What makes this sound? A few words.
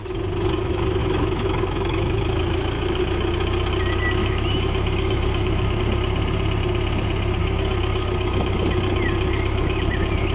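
tractor engine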